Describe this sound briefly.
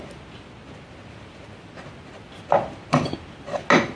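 Scattered light clicks and knocks of metal being handled as the clutch cover of a Yamaha YBR 125 engine is held in place and its bolts fitted by hand.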